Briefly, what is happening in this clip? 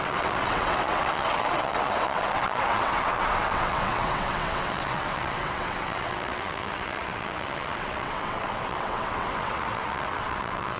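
Boeing 747-8F freighter's four GEnx-2B turbofan engines running at taxi power as it rolls and turns past.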